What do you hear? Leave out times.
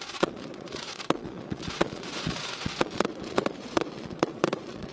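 Fireworks display.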